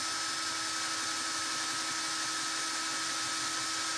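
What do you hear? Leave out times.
Cordless drill running a twist bit into a padlock body held in a bench vise.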